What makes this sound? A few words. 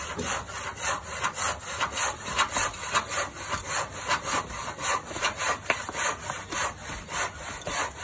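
sprayer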